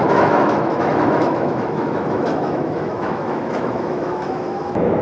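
Steel inverted roller coaster train running along its track: a loud, steady rumble of wheels on steel rails as the train passes close by. The sound changes abruptly about five seconds in.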